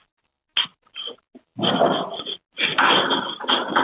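A chalkboard duster rubbed across a chalkboard, wiping off chalk writing in irregular scraping strokes that begin about two seconds in, after a couple of light taps.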